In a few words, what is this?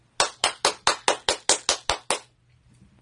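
clapping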